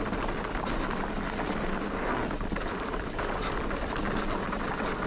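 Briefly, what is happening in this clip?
Commencal Meta TR mountain bike descending a dirt trail, heard close up from a GoPro: a steady rush of tyres on dirt, broken by frequent clicks and knocks from the chain and frame over rough ground.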